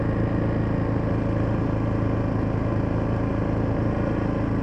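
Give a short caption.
Engine of a small vehicle running at a steady pace while being driven, with an even note that hardly changes.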